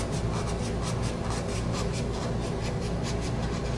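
Sandpaper rubbed by hand, with no backing, over the curved briar bowl of a Dunhill pipe: quick, short scratchy strokes, several a second, blending the reshaped surface before finishing.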